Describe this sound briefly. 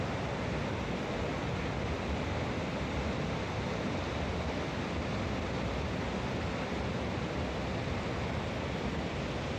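Rapids of a forest stream rushing over boulders: a steady, unbroken rush of white water.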